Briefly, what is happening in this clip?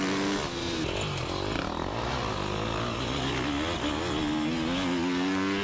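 Motocross bike engine revving hard, its pitch climbing and falling again and again through acceleration and gear changes.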